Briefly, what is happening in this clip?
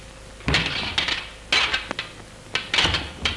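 Fencing foils clicking and clattering against each other in a bout, with heavy thumps of feet landing on the floor. The sounds come in several short flurries rather than as one steady noise.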